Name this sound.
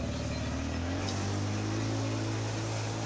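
tram engine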